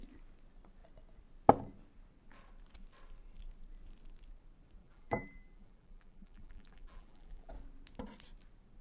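Canned salmon being handled on a wooden cutting board: a glass canning jar knocks down on the board about one and a half seconds in, a second sharp clink with a brief ring follows a few seconds later, and between them come soft wet sounds of the skin being pulled off the fish.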